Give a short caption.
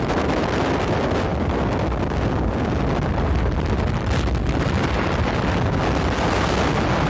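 Steady, loud wind buffeting the microphone of a phone carried on a moving motorcycle, a constant rushing noise with no clear engine note.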